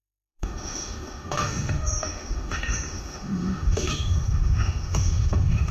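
Wooden spoon scooping cooked rice out of an aluminium pot, with a few sharp knocks of the spoon against the metal pot and plate, over a steady low rumble. Brief high chirps are heard in the first half.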